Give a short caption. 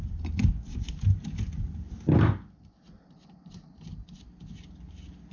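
Handling noises of a new wheel being fitted to an RC car's hub and its nut tightened with a small wrench: irregular clicks, taps and knocks of plastic and metal parts, with a few louder thumps against the wooden workbench.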